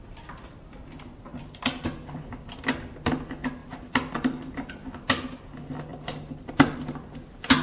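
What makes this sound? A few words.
screen printing press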